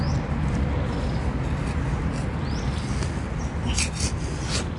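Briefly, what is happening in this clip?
A metal knife blade scraping and digging into soil.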